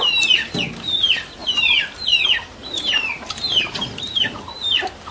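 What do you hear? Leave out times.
Chickens clucking and calling.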